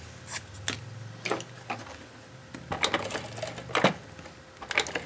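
Scattered light taps and rustles of cardstock pieces being handled and set down on a cutting mat, a dozen or so irregular clicks. A faint low hum sits under the first half.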